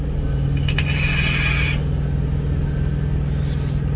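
Vehicle engine idling, a steady low hum heard from inside the cab, with a soft hiss from about half a second to two seconds in.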